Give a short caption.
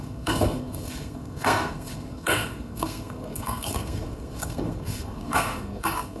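Metal spoon stirring diced lotus root and carrot in a stainless steel mixing bowl, scraping through the mixture and clinking sharply against the bowl at uneven intervals.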